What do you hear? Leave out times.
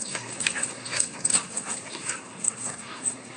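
A dog playing with a plush toy.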